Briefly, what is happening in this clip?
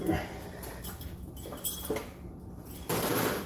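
A DeWalt 20V cordless impact driver runs in two short bursts on a screw in a water heater's sheet-metal top.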